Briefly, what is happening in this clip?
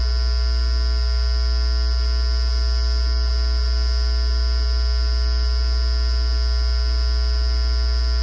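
Loud, steady electrical hum and buzz: a low hum with a high-pitched whine and many steady tones between.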